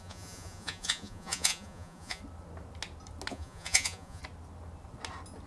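Apollo one-hand PEX-B pinch clamp tool being ratcheted closed on a stainless-steel pinch clamp over a PEX barb fitting: a string of faint, sharp clicks at uneven intervals as the handle is pumped.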